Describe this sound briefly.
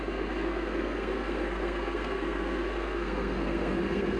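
Diesel engine of a Fuchs six-wheeled armoured vehicle running steadily as the vehicle rolls slowly, with a fast even pulse.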